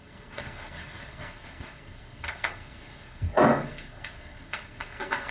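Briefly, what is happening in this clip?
Dishes set down on a wooden table: two sharp knocks with a few lighter clinks between.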